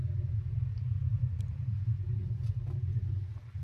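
Polaris RZR XP 1000 side-by-side's twin-cylinder engine running under way on sand, heard as a loud, steady low rumble that dips briefly near the end, with a few light knocks.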